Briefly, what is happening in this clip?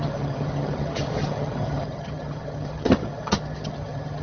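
Handling noise from work on pump fittings and controls.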